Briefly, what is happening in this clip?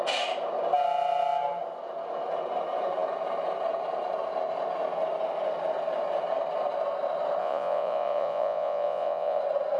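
Steady running sound of an RC scale 8x8 truck model.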